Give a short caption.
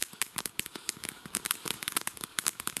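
Triple fountain firework spraying sparks.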